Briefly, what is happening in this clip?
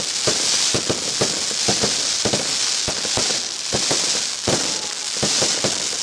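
A loud, unbroken barrage of fireworks and firecrackers: many rapid bangs and crackles running together.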